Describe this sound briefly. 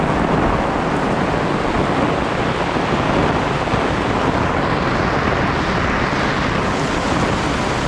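Heavy tropical rain pouring steadily, a loud, even hiss of dense rainfall.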